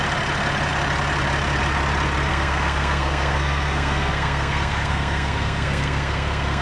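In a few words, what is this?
diesel engine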